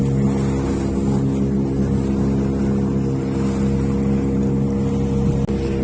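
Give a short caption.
Motorboat engine running at a steady pitch as the boat moves across the water, with the rush of water and wind against the hull.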